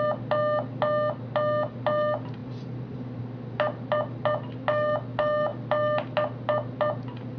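Morse code beeps from a phone app's practice keyer, played through the phone's speaker as one steady mid-pitched tone. First come five long dahs, sent by holding the right paddle. After a pause comes SOS: three short dits, three dahs, three dits.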